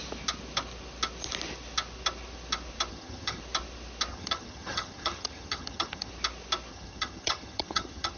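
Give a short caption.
Ansonia crystal regulator clock, about 1905, ticking steadily from its brass movement as the pendulum swings, with a few louder clicks now and then.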